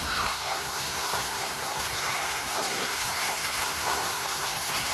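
Steady rushing noise of wind buffeting the microphone, over water running through the slide.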